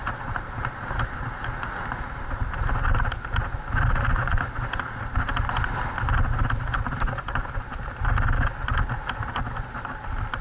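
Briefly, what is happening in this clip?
Mountain bike ridden fast down a forest dirt trail, heard from a mounted camera: wind buffeting, tyre noise and a constant patter of rattles and knocks over roots and bumps.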